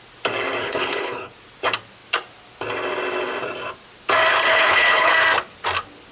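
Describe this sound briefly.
Cricut cutting machine at work: its motors whir in short stop-start runs as the blade carriage and mat move.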